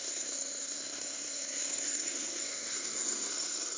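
Twin small engines of a tracked walk-behind brush cutter running steadily as it mows through ferns and undergrowth.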